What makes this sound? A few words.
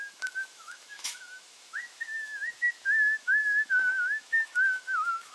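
whistling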